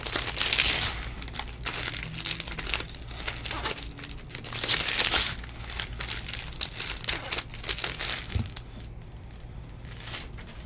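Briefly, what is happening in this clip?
Foil wrappers of Bowman baseball card hobby packs being crinkled and torn open by hand.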